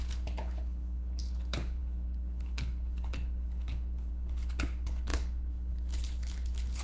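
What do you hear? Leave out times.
Foil wrappers of 2014 Panini Contenders football card packs crinkling and tearing open.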